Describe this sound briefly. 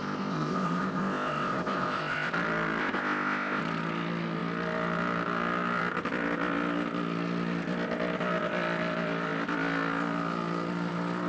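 Engines of vehicles riding the wall of a Well of Death motordrome, running loud and continuously.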